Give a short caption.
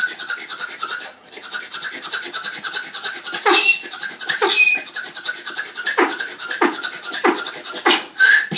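Solo human beatboxing. It opens sparse and slow, with a few separate mouth sounds.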